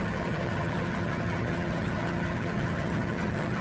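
Steady low background hum with a faint hiss, unchanging throughout; no distinct events.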